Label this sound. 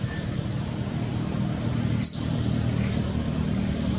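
bird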